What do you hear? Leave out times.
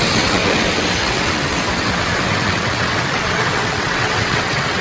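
OO gauge model trains running on the layout's track.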